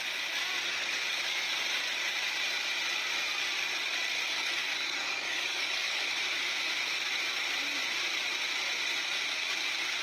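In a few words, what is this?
siren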